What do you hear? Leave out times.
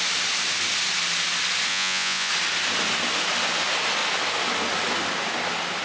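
Märklin ICE model train passing, its ESU sound decoder playing the rushing hiss of a high-speed train.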